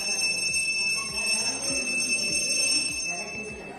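A steady high-pitched ringing tone that fades out near the end, over a faint busy background.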